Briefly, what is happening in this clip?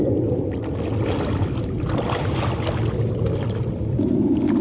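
Boots wading through shallow water, sloshing and splashing with the steps, over a steady low rushing.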